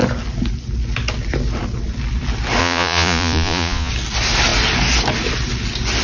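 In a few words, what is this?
sloshing water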